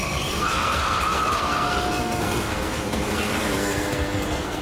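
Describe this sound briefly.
Motorcycle and auto-rickshaw engines running at speed.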